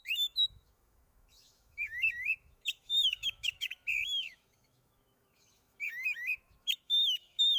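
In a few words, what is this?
songbird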